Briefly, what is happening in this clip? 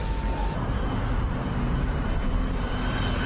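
Street traffic: a heavy vehicle's engine rumbling close by.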